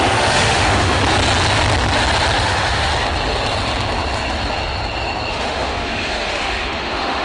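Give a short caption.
F-16 fighter jet engines.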